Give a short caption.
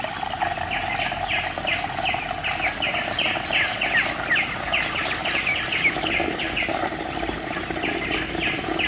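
Small stream of water falling from a bamboo spout onto stones into a pond, a steady trickling splash.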